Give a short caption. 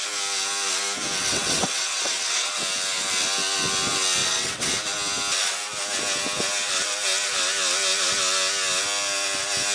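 A hand-held belt sander running steadily across a solid-wood tabletop.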